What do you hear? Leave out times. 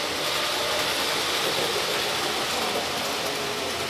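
N gauge model train running along the track, a steady mechanical whirr that goes on without a break.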